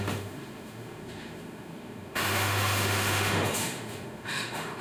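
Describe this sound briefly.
Electric metalworking machine running in bursts.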